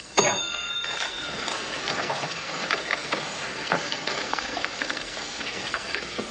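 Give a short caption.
Many pencils scratching fast on paper at once, making a dense, steady scratchy rustle.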